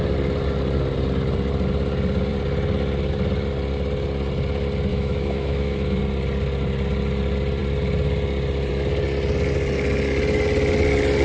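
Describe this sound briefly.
1982 Evinrude 15 hp two-cylinder two-stroke outboard running steadily, pushing the inflatable dinghy along under way.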